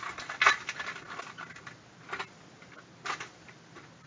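Foil trading-card pack wrapper crinkling as it is torn open and handled, in quick crisp crackles over the first two seconds, then two short rustles of cards being handled, the second near the end.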